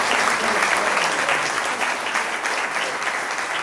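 Audience applauding steadily: many hands clapping at the end of a speech.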